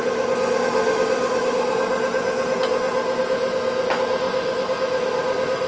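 KitchenAid stand mixer running steadily with its paddle beating a thick cake batter, a constant even motor hum. A single light click about four seconds in.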